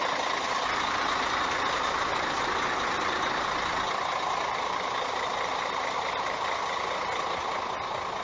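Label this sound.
truck engine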